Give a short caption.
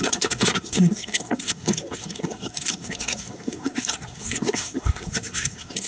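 Fingers picking larvae out of the cells of a papery nest comb into a plastic bowl: faint small crackles and ticks.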